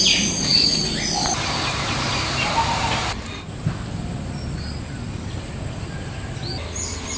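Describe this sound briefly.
Small birds chirping over a steady outdoor background.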